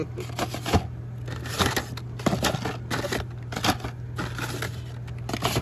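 Hot Wheels blister-pack cards being handled in a cardboard display: irregular plastic crinkling and clicking, with sharper clacks as the cards knock together.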